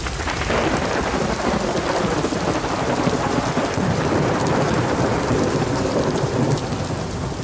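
Thunderstorm: steady heavy rain with low rolling thunder, fading out near the end.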